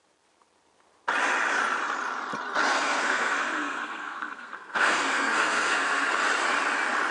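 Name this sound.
food processor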